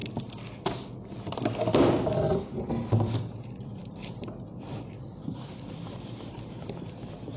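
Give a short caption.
Whiteboard eraser rubbing and scraping across a whiteboard, wiping off marker writing in strokes.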